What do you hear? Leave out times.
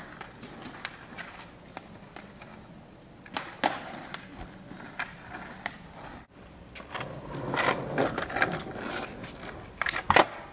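Skateboard on asphalt: the wheels roll and grind, and the board lands or hits the ground with many sharp clacks during flatground tricks.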